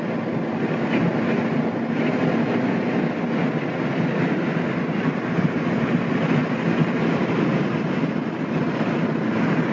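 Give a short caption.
Steady road and tyre noise heard inside a car cruising at highway speed.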